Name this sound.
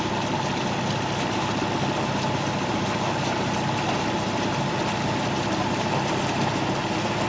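boat engine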